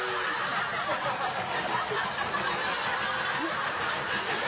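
A crowd laughing and chuckling together, a dense, steady wash of many voices with no single speaker standing out.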